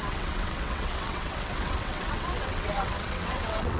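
Town street ambience: a steady low traffic rumble with indistinct voices of passers-by chattering, shifting slightly near the end.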